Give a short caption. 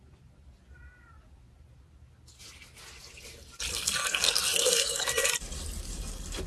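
Red shiso-coloured plum brine poured from a wooden bowl into a glass jar of salted ume plums.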